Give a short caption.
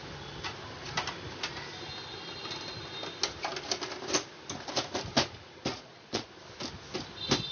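Plastic housing of an Epson L130 inkjet printer being handled and screwed back together.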